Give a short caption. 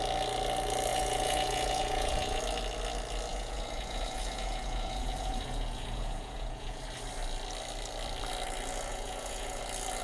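Small electric AC vacuum pump running steadily as it evacuates air from the refrigerant hoses, with a steady motor hum.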